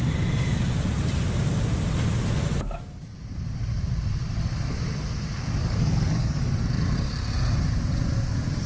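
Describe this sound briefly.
Motorcycle and scooter engines idling and creeping forward in heavy stop-and-go traffic, with a steady low rumble of road traffic.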